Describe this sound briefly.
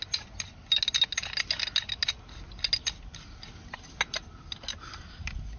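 Steel pipe wrenches clinking and scraping against a steel gas riser and its fitting as they are set and tightened, many sharp metallic clicks scattered throughout.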